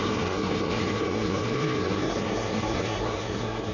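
A motor cruiser's twin Yanmar 110 hp diesel engines running under way: a steady drone with a few held tones over a steady rushing noise, slowly fading toward the end.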